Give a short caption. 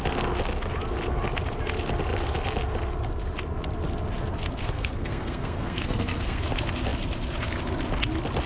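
Wind buffeting the microphone: a steady, loud low rumble with frequent crackles.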